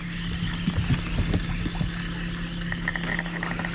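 Spinning fishing reels being cranked as fish are reeled in: light, irregular clicks and ticks over a steady low hum.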